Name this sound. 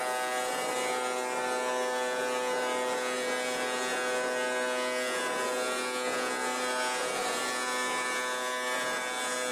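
truck engine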